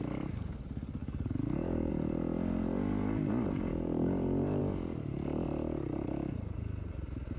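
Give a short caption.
Dirt bike engine running under a rider's throttle on a rough rocky trail, its pitch rising and falling again and again as the throttle opens and eases off.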